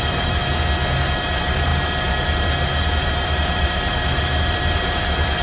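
Helicopter noise heard from aboard: a steady, throbbing low rumble of the rotor, with a few steady high tones from the engine over it.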